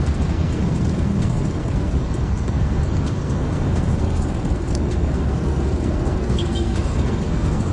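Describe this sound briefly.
Steady city traffic noise from a bicycle ride alongside jeepneys and buses, with wind rushing over the camera microphone.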